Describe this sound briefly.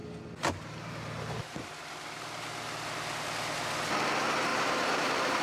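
An engine running steadily.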